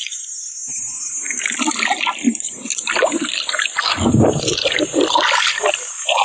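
Irregular splashing and crunchy scraping in shallow rocky seawater as a blue swimming crab is caught with metal tongs, starting about half a second in, with a heavier slosh midway and another burst near the end.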